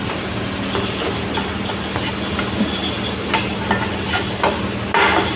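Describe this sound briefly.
Spiced whole chicken sizzling in an oiled grill pan, with a steady low hum beneath.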